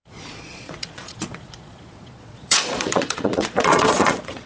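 Homemade piston-valve air rifle firing a load of four .177 steel BBs at 120 PSI: a few light clicks, then a sudden sharp pop about two and a half seconds in, followed by a run of clicks and a second burst of clattering about a second later.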